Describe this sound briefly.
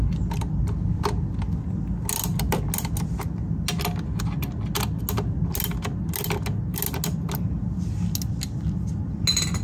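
Sharp metallic clicks and taps from hand tools and small bolts being handled on a scooter's final drive case.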